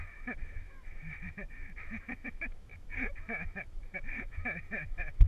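Rhythmic creaking of a leather saddle and tack in time with a walking horse's steps, with a few louder thumps about five seconds in.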